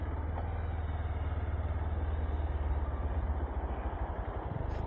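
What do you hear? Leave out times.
Motorcycle riding a rough off-road mountain track.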